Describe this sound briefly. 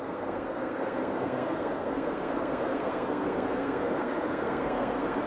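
Approaching freight train of tank cars hauled by a three-section VL11M DC electric locomotive: a steady rushing rumble of the locomotive and wheels on rails.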